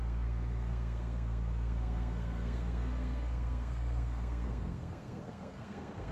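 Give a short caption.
Wind rushing over the microphone of a moving vehicle, with the vehicle's engine running at road speed.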